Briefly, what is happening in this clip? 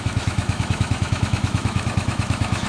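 Murray riding mower's 14.5 hp Briggs & Stratton overhead-valve engine running steadily with a fast, even pulse.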